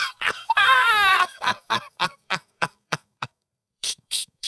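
A man laughing hard: a wavering high vocal cry, then a string of short rhythmic bursts that fade away, then breathy, hissing gasps.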